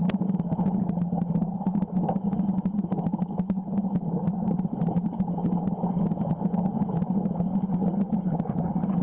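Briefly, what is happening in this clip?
Muffled underwater sound picked up by a submerged camera in a creek pool.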